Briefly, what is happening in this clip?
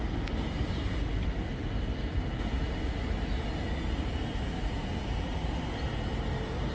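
Steady low rumble of outdoor background noise, with no clear event standing out.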